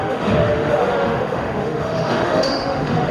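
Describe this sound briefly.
Futsal match in a large hall with echo: the ball thudding off feet and the wooden floor, a few short shoe squeaks on the hardwood, and players' voices calling out.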